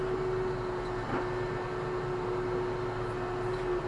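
Ursus C-392 tractor's diesel engine running steadily, heard from inside the cab, with one steady whining tone held over the engine noise.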